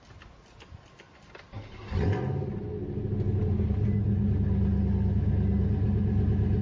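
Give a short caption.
Light clicks and rustling.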